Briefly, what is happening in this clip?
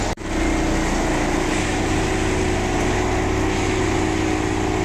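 Railway track tamping machine packing ballast under the track: its engine and hydraulics run steadily.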